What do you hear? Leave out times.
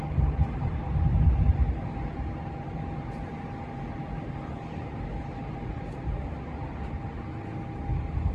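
Sydney Trains Waratah double-deck electric train arriving at a platform.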